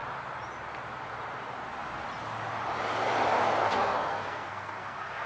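21 HP Kawasaki V-twin engine on a YazooKees 52-inch walk-behind mower running steadily. A louder rushing swell comes and goes around three and a half seconds in.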